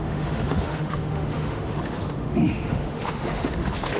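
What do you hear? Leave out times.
River water rushing over shallow gravel with a steady low hum under it.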